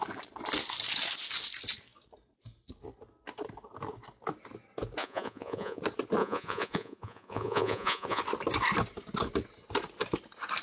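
Cardboard trading-card hobby boxes being handled by hand: slid out of the case, knocked against each other and the table, and the lid lifted open, making a run of scrapes, taps and rustling.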